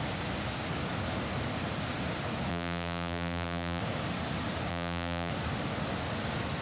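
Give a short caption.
Waterfall cascading down granite slabs, a steady, even rush of water with no change throughout.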